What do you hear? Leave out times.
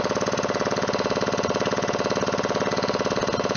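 Air-driven pump of a 50-ton hydraulic shop press running steadily with a rapid, even pulsing chatter, as the press forces a square broach down through a bushing.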